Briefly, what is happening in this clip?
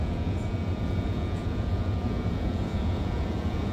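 Korail 8200-class electric locomotive standing at the platform with its onboard equipment running: a steady hum with several whining tones over a low rumble.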